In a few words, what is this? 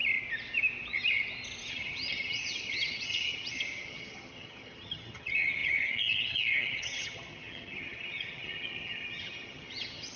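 bird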